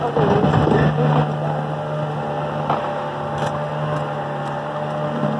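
A steady low hum, with a few brief faint sounds about half a second to a second in.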